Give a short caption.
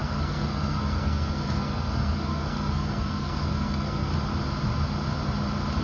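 Steady cabin noise of a jet airliner taxiing.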